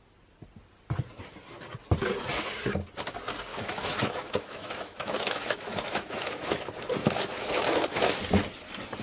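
Crumpled brown kraft packing paper rustling and crackling as hands pull it out of a cardboard shipping box. It starts about a second in and runs on as a dense stream of crinkles.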